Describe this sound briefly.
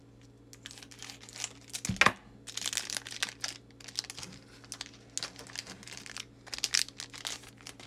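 Foil Pokémon booster pack wrappers crinkling and tearing open, with cards being handled. Sharp snaps and clicks are scattered throughout, in among stretches of dense crinkling.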